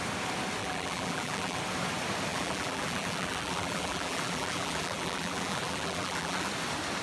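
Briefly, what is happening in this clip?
Rain-swollen creek in flash flood, its muddy water rushing steadily over rocks.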